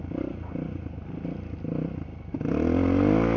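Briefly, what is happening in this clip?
Dirt bike engine being ridden off-road, revving up through the gears and easing off over and over.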